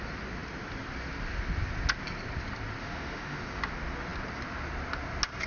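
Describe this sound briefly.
A few faint, scattered metal clicks as a flat screwdriver tip is worked against the snap ring inside a rear brake caliper piston, checking that it is seated, over a steady low background hum.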